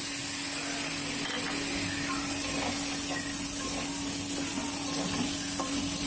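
Katla fish pieces sizzling as they fry in hot oil and spice paste in a metal karahi, with a steel spatula scraping and stirring against the pan. A steady low hum runs underneath.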